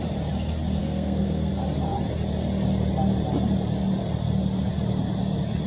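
A steady low engine hum with no break, and a faint steady high hiss above it.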